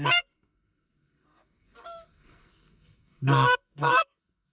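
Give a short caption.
Goose honks: seven loud, short calls, each rising in pitch, in three groups, with fainter honks between them.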